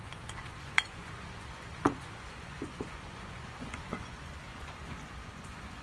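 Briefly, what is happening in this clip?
A spoon clicking and knocking against a ceramic plate and a stainless steel mixing bowl, a handful of short sharp knocks scattered through.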